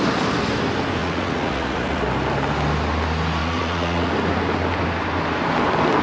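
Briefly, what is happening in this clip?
Steady rush of wind and road noise on a motorcycle riding through city traffic.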